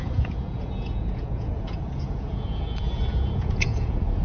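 Low, steady rumble of a car's engine and road noise heard from inside the cabin in slow traffic, with a few faint clicks and a brief faint high tone about halfway through.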